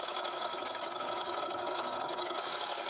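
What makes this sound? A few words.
drill press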